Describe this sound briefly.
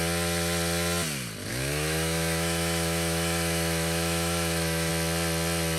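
Honda GS25 25cc four-stroke brush cutter engine running at high revs, steady.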